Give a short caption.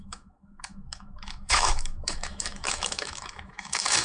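Foil Pokémon booster pack wrapper being crinkled and torn open by hand: a run of small sharp crackles.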